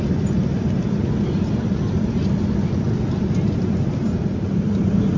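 Steady low rumble of an airliner cabin in flight: engine and airflow noise.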